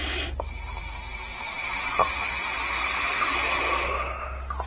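Air rushing through an opened supercharger bypass (blow-off) valve as it is blown through by mouth. It is a steady hiss with a faint whistle-like tone, lasting about four seconds and fading near the end, with a few light clicks.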